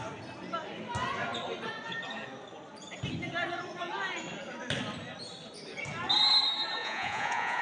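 Volleyball being hit during play in an echoing gymnasium: sharp smacks of the ball, a few seconds apart, over the voices of players and spectators. A brief high-pitched tone sounds a little after six seconds in.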